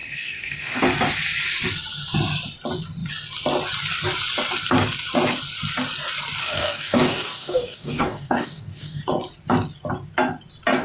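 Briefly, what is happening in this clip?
Water poured into a tomato-and-spice masala frying in hot oil in a nonstick pan, sizzling steadily.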